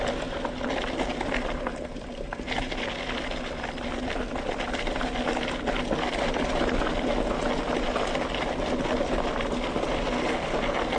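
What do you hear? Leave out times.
Mountain bike rolling along a dirt and gravel single-track: a steady rattle and buzz from the tyres and bike, easing off briefly a few times.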